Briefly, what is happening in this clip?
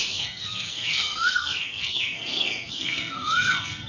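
A chorus of birds chirping and chattering.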